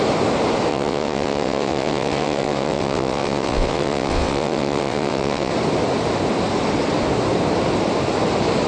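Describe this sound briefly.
Ocean surf breaking on rocks, a steady, continuous wash of wave noise.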